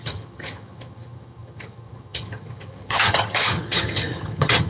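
Groceries being handled on a table: a few faint taps, then a burst of rustling and knocks about three seconds in as she reaches for the next item.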